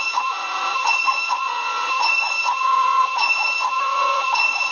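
A shop-built KRMx02 CNC router cutting a hinge mortise in walnut with a 1/8-inch end mill. A steady high spindle whine runs under stepper-motor tones that jump in pitch every fraction of a second as the machine moves along its cut.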